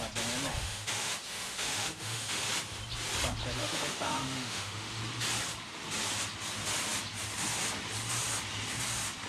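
Freshly milled rice being winnowed on flat round woven bamboo trays: the grain is tossed and shaken on the trays in a rhythmic swishing hiss, about three strokes a second, as the husks are separated from the rice.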